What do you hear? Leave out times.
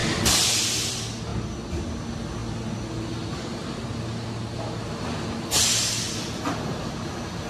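PET preform injection moulding machine running with its take-out robot.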